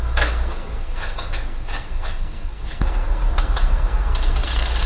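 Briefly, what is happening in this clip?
Bicycle assembly handling: scattered clicks and knocks.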